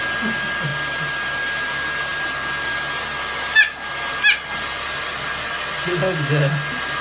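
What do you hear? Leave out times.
Hair dryer blowing steadily with a thin steady whine, drying a wet puppy's fur.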